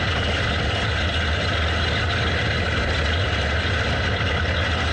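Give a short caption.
Outlaw racing kart's single-cylinder engine running hard at a steady pitch under racing load, heard from a camera mounted on the kart.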